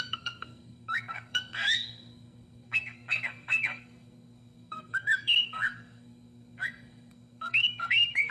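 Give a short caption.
Cockatiel singing: a series of short warbling phrases of chirpy, gliding whistles with brief pauses between them. A faint steady hum runs underneath.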